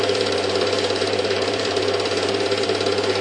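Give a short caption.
Film projector running: a steady, even mechanical clatter over a low hum.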